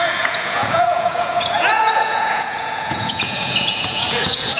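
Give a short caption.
Live game sound of basketball play in an indoor gymnasium: a basketball bouncing on the hardwood floor amid indistinct players' voices calling out.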